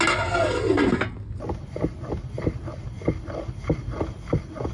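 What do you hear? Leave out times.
Metal clinks of a wire skimmer and boiled potatoes against steel pots and bowls.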